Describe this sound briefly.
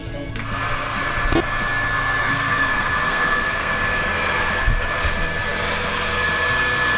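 Handheld hair dryer blowing steadily on a miniature horse's coat, with a thin high whine over the rush of air.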